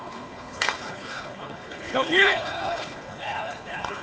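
One sharp crack of a slowpitch softball bat hitting the ball, a little under a second in, followed by players shouting, loudest about halfway through.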